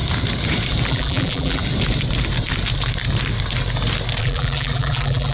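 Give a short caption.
Holden VK Commodore's 5.0-litre V8 through a loud 3-inch exhaust, heard as the car drives away.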